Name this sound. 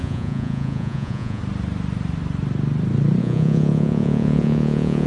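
traffic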